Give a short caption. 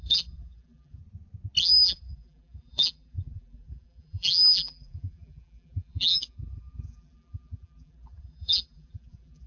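Sintar rail calls on a bird-lure recording.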